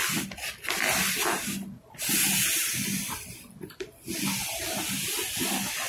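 A whole rotisserie chicken being torn apart by hand close to the microphone: a hissing, crackly tearing of skin and meat in several long pulls with short pauses between them.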